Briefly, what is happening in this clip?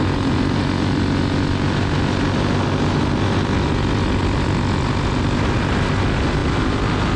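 Single-cylinder flathead racing kart engine running hard under load, heard from onboard the kart, its pitch falling and rising a little through the corners.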